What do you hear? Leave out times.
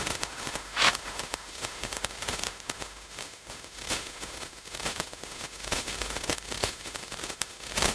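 Spruce boughs rustling and crackling as an armload is carried through snow and laid onto the wikiup's pole frame, with many sharp twig snaps.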